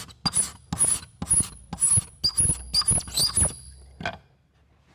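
Norton hand scraper blade drawn hard across a red oak floorboard in about ten quick strokes, taking shavings, many strokes with a thin high-pitched ring. The scraping stops about four seconds in.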